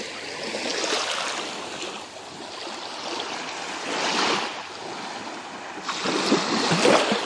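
Small waves lapping and washing in on a calm sandy shore, the hiss of water swelling and ebbing a few times.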